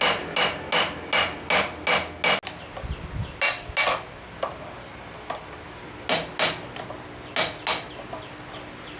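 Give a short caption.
Hammer blows on metal, each strike ringing briefly.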